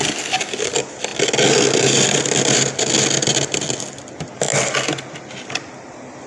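Small plastic ice cream container scraping and crunching through thick freezer frost in uneven strokes, a few sharp clicks near the end, then the scraping stops about five and a half seconds in.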